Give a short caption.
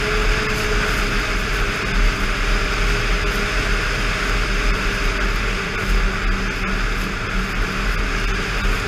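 Snowmobile engine running at a steady cruising speed, a constant drone that drifts slightly in pitch over a steady rushing noise of wind and track.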